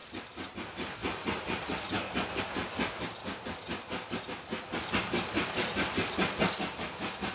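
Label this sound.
steam train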